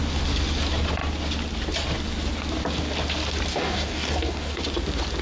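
Pet rats moving about and eating in their cage: irregular small clicks, scratches and rustles of claws, teeth and wood-shaving bedding.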